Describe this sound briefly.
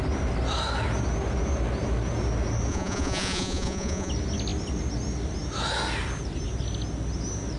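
Strong, audible breaths from a person doing yoga.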